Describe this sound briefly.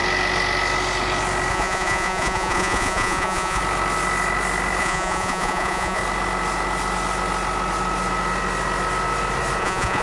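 Massey Ferguson 6485 tractor's diesel engine idling steadily, a low hum under a steady high whine.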